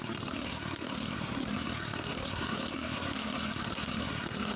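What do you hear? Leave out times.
Engine-driven rail grinding machine running steadily, its grinding stone cutting down a fresh rail weld.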